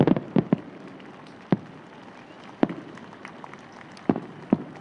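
Bangs from the burst of a shōsanjakudama, a giant three-shaku firework shell: a quick cluster of sharp bangs in the first second, then single bangs spaced a second or more apart, over a fading rumble.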